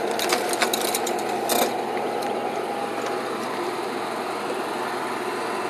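An engine idling steadily, with a quick run of sharp clicks in the first two seconds.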